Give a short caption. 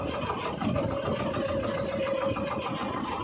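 Small outrigger fishing boat's engine running steadily, a constant drone with a wavering tone.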